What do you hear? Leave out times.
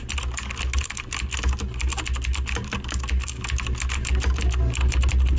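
Fast typing on a computer keyboard.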